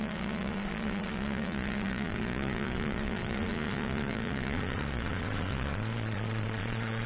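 Kawasaki Ninja 650's parallel-twin engine running steadily at road speed, with wind rushing over the camera; a deeper engine note joins about halfway through.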